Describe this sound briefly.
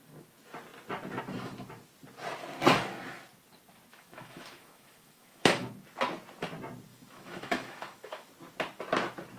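Cardboard box being cut open: a knife scraping and slitting packing tape, and the tape peeling and tearing off the cardboard in irregular rasps and crackles, with a few louder rips and snaps.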